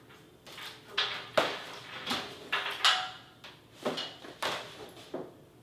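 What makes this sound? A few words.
knocks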